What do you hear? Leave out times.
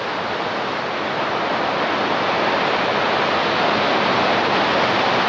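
Ocean surf washing into a sandy cove and breaking on rocks.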